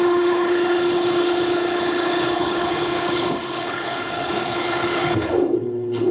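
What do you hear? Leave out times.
Cram-A-Lot DB-60-LU vertical baler's hydraulic power unit, a 10 HP electric motor driving the pump for the 6-inch ram cylinder, running with a steady whine.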